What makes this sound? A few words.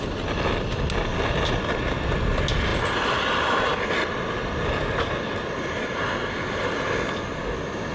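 butane torch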